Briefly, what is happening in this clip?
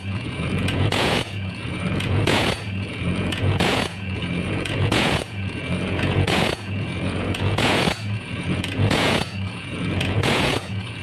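Homemade automatic saw-sharpening machine running.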